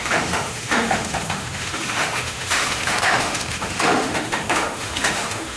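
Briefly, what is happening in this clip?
Sauce poured from a glass jug over a bowl of beef ribs, splashing and trickling onto the meat in uneven bursts.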